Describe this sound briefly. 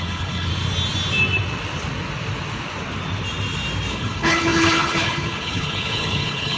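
Steady low rumble of traffic.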